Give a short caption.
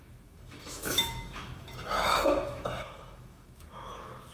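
A metal fork clinks against a glass bowl of noodles: a short ringing clink.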